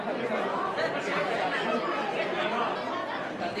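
Many diners talking at once in a restaurant dining room: a steady babble of overlapping voices, with no single speaker standing out.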